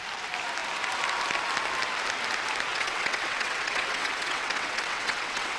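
Large crowd in a big hall applauding steadily, a dense sustained clapping.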